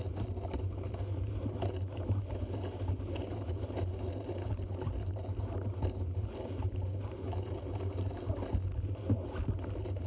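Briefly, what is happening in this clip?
Steady rush of water and spray off a Prindle 16 catamaran's hull slicing through chop at about 15 knots, with wind buffeting the microphone.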